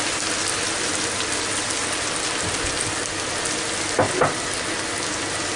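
Chopped bell peppers, onion and garlic sizzling steadily in a frying pan as they sauté. Two short, sharp knocks come close together about four seconds in.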